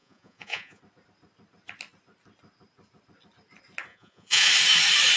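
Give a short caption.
A kitchen knife slicing through a block of paneer, about five short clicks as the blade comes down on the board.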